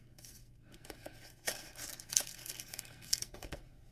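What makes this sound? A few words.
card packs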